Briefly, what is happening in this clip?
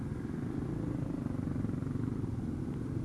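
Trail bikes running at low revs.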